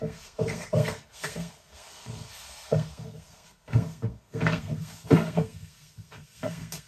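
A microfiber cloth wiping a plastic toilet seat and lid in short, separate rubbing strokes, with light handling sounds of the plastic lid.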